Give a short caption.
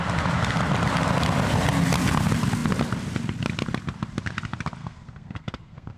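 P-51 Mustang's piston engine running on a low approach with a steady drone.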